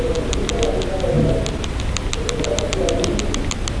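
A pigeon cooing faintly in the background.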